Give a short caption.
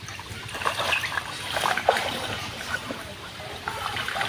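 Shallow muddy water splashing and trickling irregularly as hands grope through it, feeling for fish.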